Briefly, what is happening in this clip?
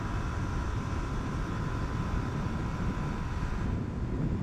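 Suzuki DR250 motorcycle's single-cylinder engine running at a steady cruise under way, loud and noisy, with wind noise on the microphone.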